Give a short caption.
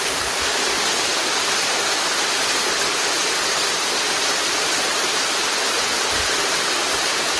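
Small waterfall cascading down a rock face into a shallow stream: a steady rushing splash of water.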